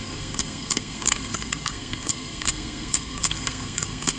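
Computer mouse buttons clicking, about ten single clicks at uneven intervals.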